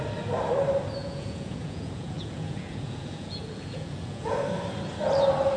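A dog barking and whining in two bouts, one near the start and a longer one near the end, with faint bird chirps between them.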